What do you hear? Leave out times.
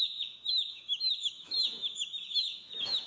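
Brahma chicks in a brooder peeping all at once: dense, high-pitched cheeping from many chicks, with a few brief knocks here and there.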